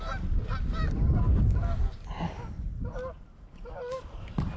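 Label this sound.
bird flock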